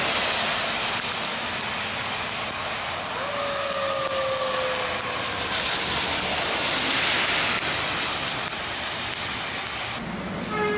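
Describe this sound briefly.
Fire rescue truck responding with its mechanical siren.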